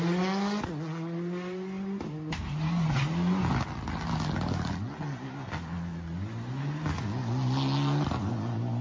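Rally car engines revving hard through a tarmac corner, their pitch climbing and dropping again and again with the throttle and gear changes as several cars pass in turn. There is a sharp crack about two and a half seconds in.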